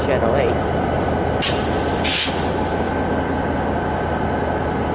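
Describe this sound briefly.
Diesel freight locomotives idling at a standstill with their engines running loud and steady.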